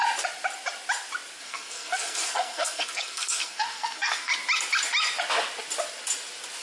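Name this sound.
dog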